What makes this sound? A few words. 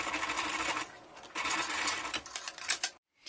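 sewing machine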